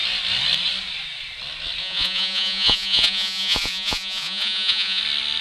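Chainsaw engine running and being revved, its pitch rising and falling again and again over a high buzz, with a few sharp clicks about halfway through.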